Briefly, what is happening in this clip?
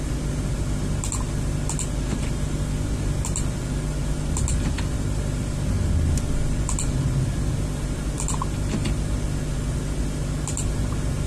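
Computer keyboard and mouse clicking.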